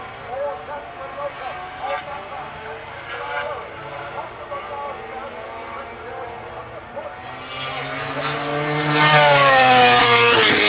Derby, UK - british motorcycle grand prix 2006 ... motogp free practice 2 ...
british motorcycle grand prix 2006 ... motogp free practice 2 ... one point stereo to minidisk ... commentary ...
30 June 2006, 14:00